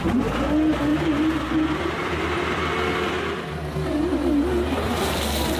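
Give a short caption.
John Deere 325G compact track loader's diesel engine running steadily as the machine drives across gravel with its bucket raised.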